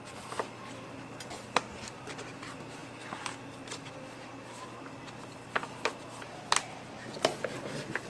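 Gloved hands handling a paper crepe sleeve: scattered sharp crinkles and clicks, more frequent in the second half, over a steady background hum.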